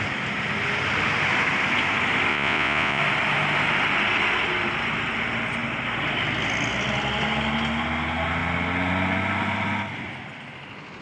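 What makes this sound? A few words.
truck engine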